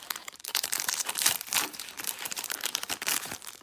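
Plastic blind bag crinkling in the hands as it is opened: a quick, irregular run of crackles, loudest about one and a half seconds in.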